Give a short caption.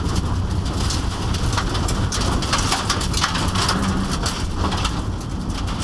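Inside the cabin of a Subaru WRX dirt-trial car at competition pace on gravel: the turbocharged flat-four engine running hard under a steady loud rattle of gravel and stones pelting the underbody and wheel arches. The engine note comes and goes beneath the gravel noise.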